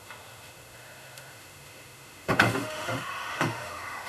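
A few loud knocks and bumps about two and a half seconds in, over a low steady background. A rooster crows in the background in the last two seconds.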